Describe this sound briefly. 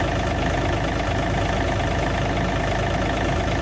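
John Deere 3038E compact tractor's three-cylinder diesel engine running steadily at a constant speed, driving the PTO sprayer pump as it flushes clean water through the spray lines.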